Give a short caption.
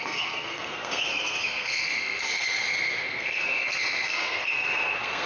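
Badminton racket strings striking shuttlecocks in quick net taps and dribbles.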